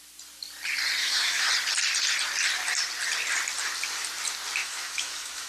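Audience applauding, starting about half a second in and slowly fading.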